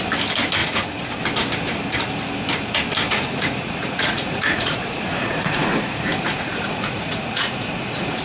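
Irregular small clicks and taps of small model-locomotive parts and hobby tools being handled on a workbench, with the sharpest click about four and a half seconds in and another near the end.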